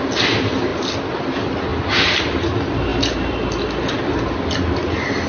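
Hands squishing and mixing rice with curry on a metal plate and a banana leaf, with scattered short clicks and smacks of eating and two brief hissy rustles.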